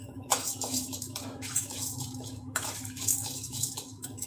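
Chana dal and dried red chillies stirred in a hot metal kadai: repeated scraping and rattling of the grains against the pan as they fry, over a steady low hum.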